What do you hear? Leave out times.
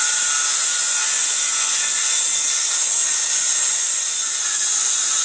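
Corded circular saw cutting through plywood sheeting.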